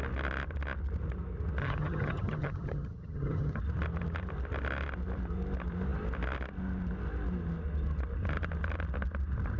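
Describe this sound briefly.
Off-road racing special's engine running hard under load, heard from onboard, with many short knocks and rattles as the caged vehicle bounces over the rough dirt course.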